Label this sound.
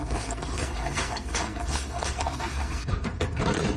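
food coating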